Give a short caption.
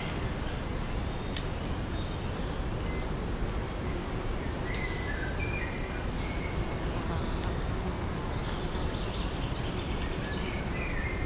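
Summer woodland insects: one chirps in a rapid, even pulse throughout.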